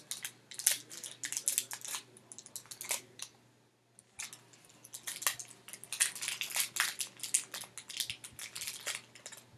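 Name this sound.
packaging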